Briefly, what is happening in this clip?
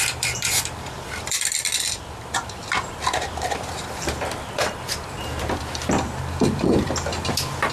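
Hands handling a spray-paint can and a freshly painted plastic radio cabinet: scattered clicks and light knocks.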